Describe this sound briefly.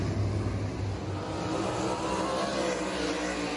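Dirt-track race cars' engines running hard through the turns of the dirt oval, the pitch rising and falling as they rev and lift.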